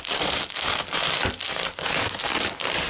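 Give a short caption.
A knife cutting through the crust of a freshly baked homemade loaf.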